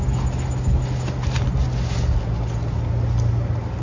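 Wind buffeting the microphone in a loud, gusty low rumble over a steady low hum, with faint crinkles from the plastic bag around a collapsed aluminium telescoping ladder as it is handled.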